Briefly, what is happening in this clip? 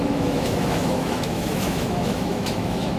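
Steady running noise of an X10 electric commuter train heard inside the carriage: a low rumble with a constant hum.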